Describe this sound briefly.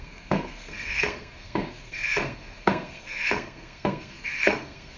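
Hand-operated vacuum oil extractor being pumped steadily, drawing down vacuum to suck engine oil from the car.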